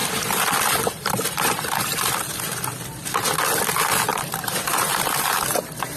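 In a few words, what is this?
crumbling chunk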